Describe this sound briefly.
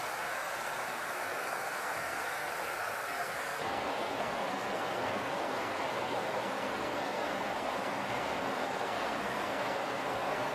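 Steady in-flight cabin noise of a large aircraft, a continuous rush of engines and airflow, its tone shifting abruptly a few times.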